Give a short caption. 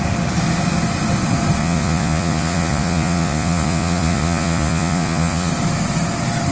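Electric blower fan of an inflatable waterslide running continuously to keep it inflated: a steady whine over a rushing rumble.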